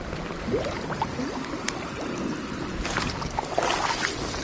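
Creek water splashing and sloshing as a landing net is pushed through it, with two louder splashes about three and four seconds in.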